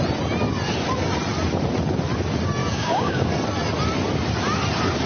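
Sea surf washing and breaking in the shallows, a steady loud rush of water, with wind buffeting the microphone.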